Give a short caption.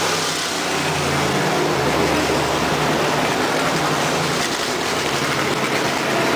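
Race car engines running in a steady drone, with a broad rushing noise over it.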